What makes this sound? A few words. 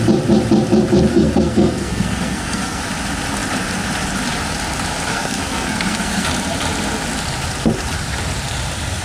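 band instruments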